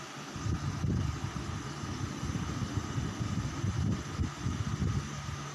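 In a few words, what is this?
hum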